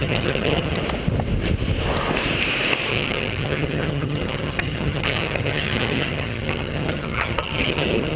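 Ice skate blades carving and scraping across the ice, with wind and movement rumbling on a helmet-mounted camera. Sharp clicks of hockey sticks and puck are scattered throughout.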